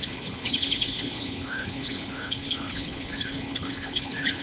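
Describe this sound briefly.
Wild birds calling all through: many short chirps repeated again and again, with bursts of quick, high twittering trills, over a steady outdoor background hiss.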